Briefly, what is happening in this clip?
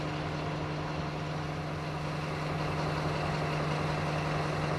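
Diesel locomotive engines running steadily.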